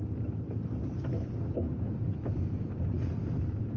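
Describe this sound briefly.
Car driving slowly on a muddy, stony dirt track: a steady low engine and tyre rumble.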